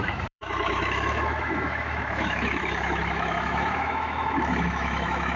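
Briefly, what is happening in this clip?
Eicher tractor's diesel engine running hard under load as it drags a loaded trolley through deep mud.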